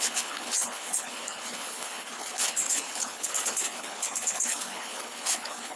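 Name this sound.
curling iron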